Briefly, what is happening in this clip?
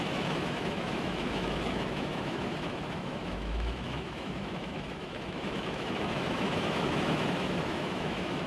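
Heavy rain falling on a car's roof and windshield, heard from inside the car as a steady hiss that swells louder a few times.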